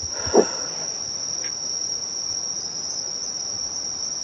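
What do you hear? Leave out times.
Night insects trilling in one steady, high-pitched continuous tone.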